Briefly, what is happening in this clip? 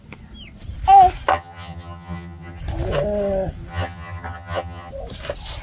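Goat bleating.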